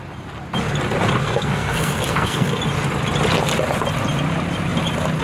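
Maruti Gypsy climbing a rocky trail, its engine running steadily under load while the tyres crunch over loose stones with many sharp clicks and knocks. The sound starts abruptly just under a second in.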